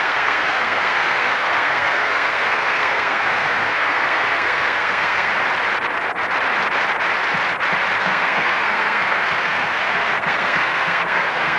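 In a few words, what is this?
audience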